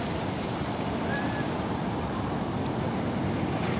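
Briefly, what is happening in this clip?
Ocean surf.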